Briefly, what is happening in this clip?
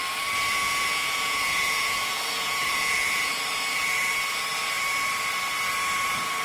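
Hitachi electric rotary polisher running with a denim pad and compound on car paint, a steady high whine.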